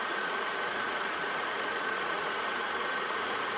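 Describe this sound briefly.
Film projector running.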